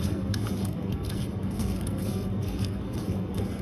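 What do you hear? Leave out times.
A hand squishing raw prawns coated in chili powder and salt against a steel bowl, with many small wet clicks, over a steady low hum.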